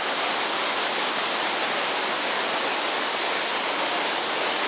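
River rapids rushing: a steady, even wash of churning whitewater.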